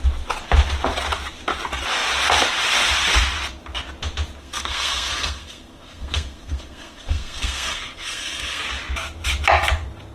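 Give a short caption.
Chef's knife cutting apples on a bamboo cutting board: crisp cuts through the fruit and repeated knocks of the blade on the wood.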